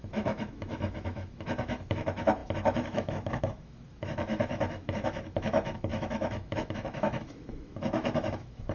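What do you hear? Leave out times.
Pencil sketching.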